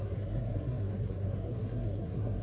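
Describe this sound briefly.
Steady low rumble with a hiss, the noise inside a turning observation-wheel gondola.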